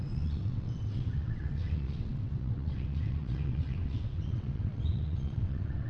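Wild birds chirping in short high calls scattered throughout, over a steady low rumble.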